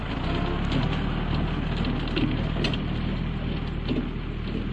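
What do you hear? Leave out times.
Small farm tractor's engine running as it cuts through tall grass with a rear-mounted rotary cutter.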